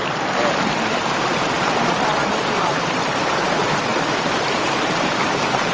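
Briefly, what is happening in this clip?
Floodwater rushing steadily over the top of a rain-filled pond's wall, a constant churning flow: the pond is overflowing after heavy rain.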